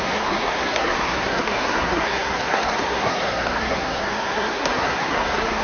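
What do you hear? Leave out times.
Shallow river water running over rocks, a steady rushing.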